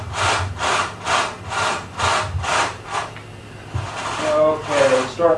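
Rhythmic rasping or scraping strokes, about two a second, that stop about three seconds in; a man's voice follows near the end.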